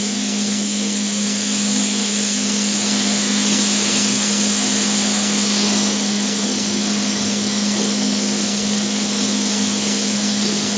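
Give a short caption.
Iwata Eclipse airbrush triggered wide open on compressed air.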